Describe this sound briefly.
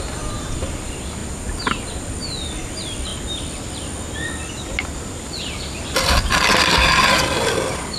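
Outdoor ambience of many small birds chirping, short falling chirps scattered throughout, over a steady high-pitched whine.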